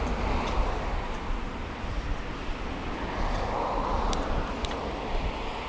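Riding noise of a mountain bike rolling over a brick-paved cycle path: a steady low rumble with wind on the microphone, a hiss that swells twice, and a few sharp clicks.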